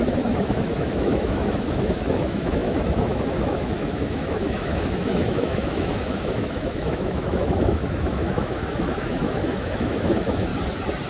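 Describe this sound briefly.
Sea surf breaking and washing up a beach.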